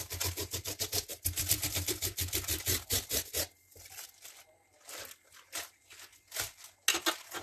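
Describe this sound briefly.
A knife scraping the scales off a large rainbow trout in a sink.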